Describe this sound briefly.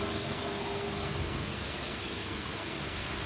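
Automatic packaging machine for plastic cutlery running: a steady mechanical whir and hiss.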